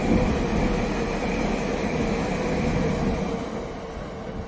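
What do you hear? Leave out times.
Long intermodal freight train's wagons rolling past at speed.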